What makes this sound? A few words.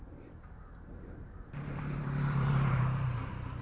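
vehicle engine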